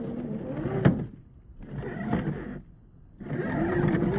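RC crawler's 20-turn brushed electric motor and drivetrain whining in three throttle bursts, the pitch rising and falling as it crawls over rocks under load, with short pauses between bursts. A sharp knock comes about a second in.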